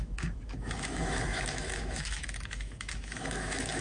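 A crumpled paper tissue rubbing and crinkling against paper as stray glue is wiped off; faint rustling with a few light clicks, most continuous through the middle.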